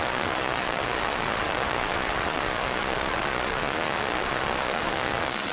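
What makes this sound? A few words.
water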